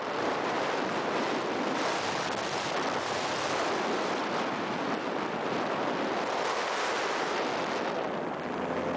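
Jet boat under way at speed on a river: a steady, loud rush of wind on the microphone and water spray that covers the engine.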